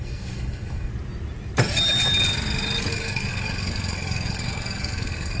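Mercury 15 hp Pro Kicker four-stroke outboard starting in neutral. It catches about one and a half seconds in and settles into a steady idle, with a brief high steady tone just after it catches.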